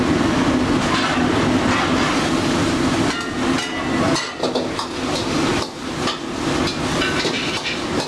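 Commercial gas wok burner running with a steady roar while a metal ladle scrapes and knocks against the wok during stir-frying; from about three seconds in, the knocks come more often and the roar is less even.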